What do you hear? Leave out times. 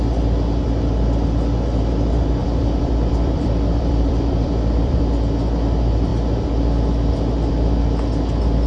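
Steady low hum with a faint constant drone, unchanging throughout.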